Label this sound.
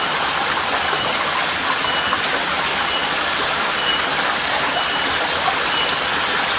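nature ambience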